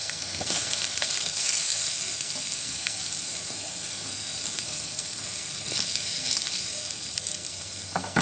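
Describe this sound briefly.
Meat and other food sizzling and crackling in a hot tabletop grill pan.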